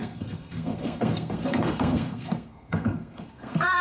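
Plastic toy bricks and a scrub brush being handled in plastic tubs on a wooden table, with scattered irregular knocks and rubbing. A child's voice starts near the end.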